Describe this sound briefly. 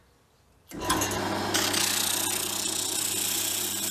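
Scattered metal clicks and clinks as a drill chuck is tightened with a chuck key around a rod.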